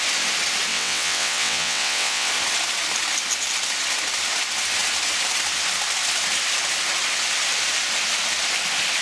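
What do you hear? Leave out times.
Lionel O-gauge toy trains running on three-rail metal track: a steady rushing rattle of wheels and electric motors with no break.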